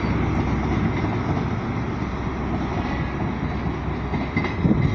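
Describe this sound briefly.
InterCity 125 High Speed Train departing, the diesel of its rear Class 43 power car and its wheels on the rails fading steadily as it draws away.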